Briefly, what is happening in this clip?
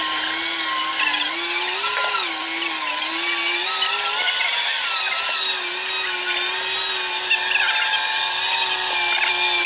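Mobile boat travel lift driving across the yard with a sailboat hanging in its slings.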